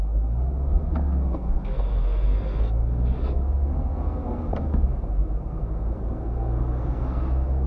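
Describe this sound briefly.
Car engine and road rumble heard from inside the cabin as the car pulls away and accelerates.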